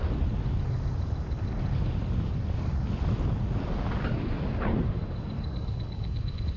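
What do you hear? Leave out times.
Wind rushing over the microphone of a paraglider pilot in flight: a loud, steady, low rumble of buffeting airflow.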